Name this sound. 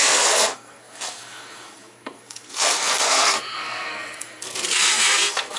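trowel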